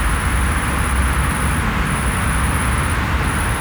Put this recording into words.
The northend of Bindermichl park where the autobahn emerges from the tunnel below. For your eyes is a beautiful linear park planted with native and exotic trees, bushes and flowers. For your ears only traffic. This was recorded beside a row of metal pillars overgrown with vines bearing very large green beans.